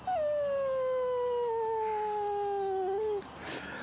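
A long, howling victory cheer from a man's voice: one held note lasting about three seconds that slides slowly down in pitch before breaking off.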